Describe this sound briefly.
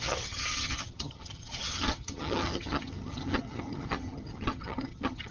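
Close-miked eating: crunching through a crisp red crumb-coated fried snack and chewing it wetly, a dense run of crackles and crunches.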